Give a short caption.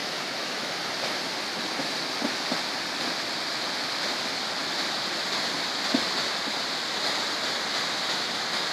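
Fast, muddy flood water of a river in spate rushing and churning past the bank in a steady, loud hiss.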